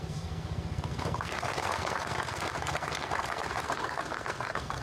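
An audience applauding, with many hands clapping together: it starts about a second in and stops near the end.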